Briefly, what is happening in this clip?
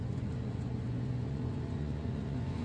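Auto-rickshaw's small engine running steadily under way through street traffic, heard from inside the open passenger cabin.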